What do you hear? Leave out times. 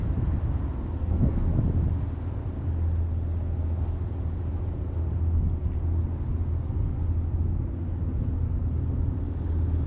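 A steady low engine rumble, unbroken throughout, over a haze of noise.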